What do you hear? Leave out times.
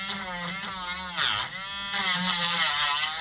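Small handheld rotary tool with a cheap, blunt grinding bit whirring as it grinds into a miniature's face, its pitch sagging and picking up again over and over as the bit is pressed in and eased off.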